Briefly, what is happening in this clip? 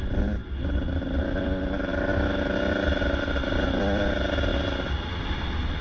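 Dirt bike engine running under the rider, its pitch climbing and dropping again and again as the throttle is worked along a rough grassy trail.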